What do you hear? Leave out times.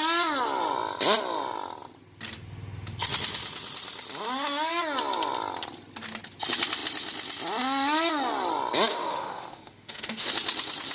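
Pneumatic impact wrench buzzing the lug nuts loose on a semi-truck wheel, one nut after another.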